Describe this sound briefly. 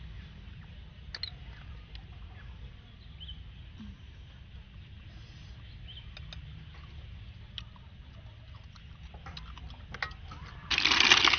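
Hand rummaging through a heap of cooked snails in a metal tray.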